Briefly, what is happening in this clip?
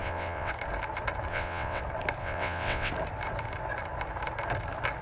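Snowmobile running steadily while driving over packed snow, with a constant clattering rattle from the machine and its load.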